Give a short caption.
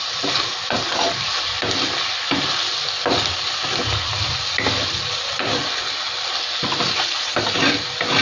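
Wooden spatula stirring and scraping scrambled egg and tomato in a frying pan: irregular scrapes and knocks over a steady sizzle from the hot pan.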